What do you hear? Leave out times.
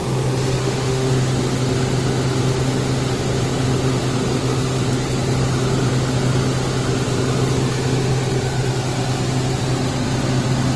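Steady low electric motor hum, such as a room fan, unchanging throughout.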